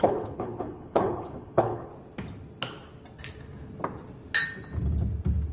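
A run of sharp knocks and taps, then small drinking glasses clinking together in a toast with a bright ringing, the loudest strike about four seconds in.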